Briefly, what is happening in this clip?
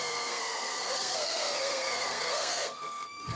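Power drill boring a hole through a metal plate, its motor whine rising and falling in pitch as the speed changes.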